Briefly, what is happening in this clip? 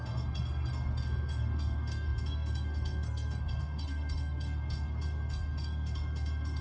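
Boxcars of a California Northern freight train being shoved slowly through a grade crossing, a steady low rumble, with the crossing signal's warning bell ringing over it in an even, repeating pattern.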